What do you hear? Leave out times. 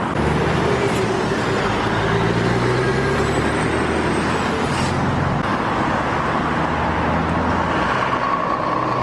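Diesel lorries passing one after another, with engine and tyre noise over steady road traffic.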